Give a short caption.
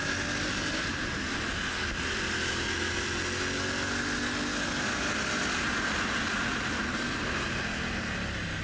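Motorcycle engine under way, its revs climbing and falling again and again through the bends.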